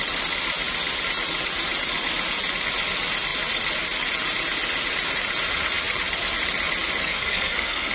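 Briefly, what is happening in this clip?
Bandsaw mill sawing through a large mahogany log: a steady mechanical whine over the hiss of the blade in the wood.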